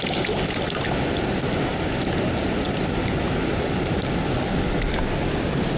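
Water sloshing and dribbling out of a plastic bottle of live bait fish as it is tipped to get one out, with scattered light drips and ticks over a steady background hiss.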